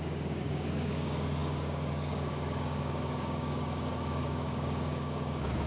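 Cabin noise of a 1946 Cessna 140 in flight: its small four-cylinder engine and propeller running steadily over the wind noise, heard as raw cockpit sound without an intercom feed. Near the end the sound steps up abruptly, louder and deeper.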